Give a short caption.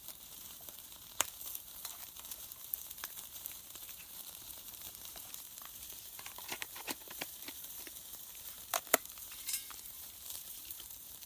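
Jerk-marinated chicken thighs sizzling on a small grill over a crackling wood campfire, a faint steady hiss with scattered crackles. A few sharper clicks and knocks stand out now and then.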